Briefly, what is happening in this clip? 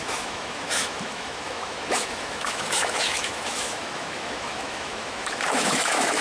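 Water splashing in a shallow river.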